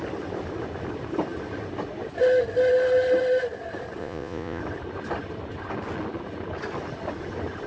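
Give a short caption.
Volk's Electric Railway car running along its narrow-gauge track, wheels rattling on the rails.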